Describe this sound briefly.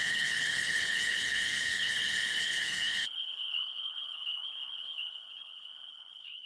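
A steady, high-pitched chorus of night insects trilling over a hiss.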